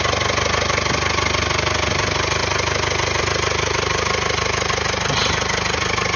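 Nuffield Universal 4 tractor's four-cylinder diesel engine running steadily at idle, with an even, regular beat.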